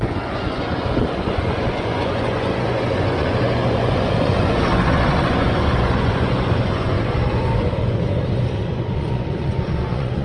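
Farm tractor's diesel engine running under load as it drives, growing louder toward the middle and easing off later.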